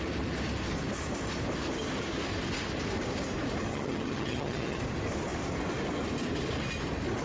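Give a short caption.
Freight train's cars rolling past at close range: steel wheels running on the rails in a loud, steady noise that does not let up.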